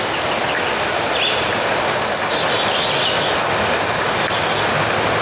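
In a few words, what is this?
birds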